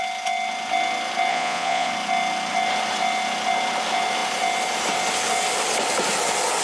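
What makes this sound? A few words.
level crossing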